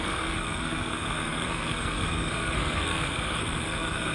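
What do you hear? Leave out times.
Fresh Breeze XCitor paramotor trike's engine and propeller running steadily in cruising flight, heard from on board.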